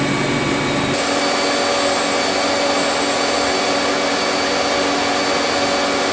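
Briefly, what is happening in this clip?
TIG welding arc on a steel tube frame: a steady hiss and hum.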